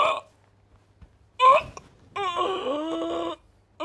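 A man's wailing cry: two short cries, then one long drawn-out wail of over a second that rises a little and holds.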